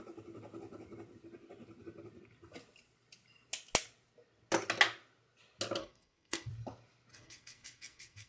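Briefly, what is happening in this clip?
Pen nibs scratching across paper while drawing.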